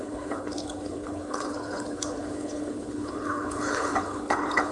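Eating by hand from steel plates: chewing and fingers squishing rice and curry, with small clicks against the plates and a denser run of them near the end. A steady low hum runs underneath.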